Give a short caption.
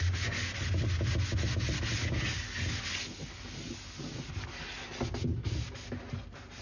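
A cloth scrubbing and wiping the plastic inside wall of a refrigerator, a steady scratchy rubbing with small bumps.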